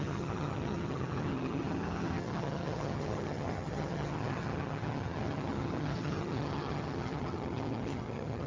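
City bus driving close past with its engine running and pulling up through the gears, over steady street traffic noise. A faint rising whine comes in near the end.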